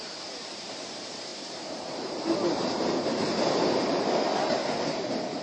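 Sea surf washing up a sandy beach: a steady rush of water that swells louder about one and a half seconds in as a wave breaks and runs up the shore.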